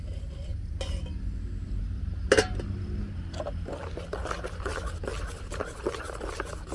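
Metal spoon stirring a drink in a stainless steel mug, clinking quickly and repeatedly against the sides from about three and a half seconds in until just before the end. A single loud clink comes about two and a half seconds in.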